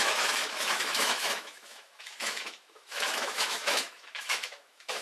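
Parcel packaging being unwrapped and crinkled by hand, in several bursts of rustling with short pauses between them.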